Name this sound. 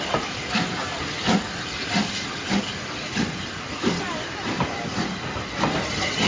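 steam locomotive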